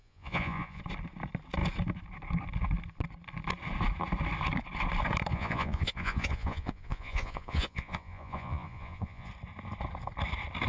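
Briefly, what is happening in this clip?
Handling noise from an action camera being fitted and adjusted on the wearer's head: close rubbing and scraping against the housing, with many sharp clicks and knocks.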